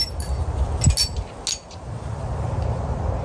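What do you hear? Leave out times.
Steel sockets clinking against one another and against the table as they are handled and set down.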